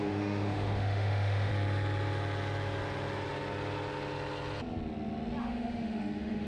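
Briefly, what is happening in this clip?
Paramotor engine and propeller held at full power for a tandem takeoff, a loud, steady drone.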